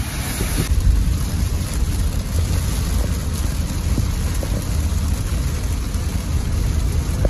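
Rain and road noise inside a Toyota Prius driving through a downpour on wet, flooded streets: a steady low rumble under a hiss, which drops away sharply about a second in.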